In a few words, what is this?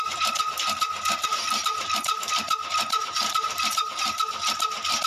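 diesel engine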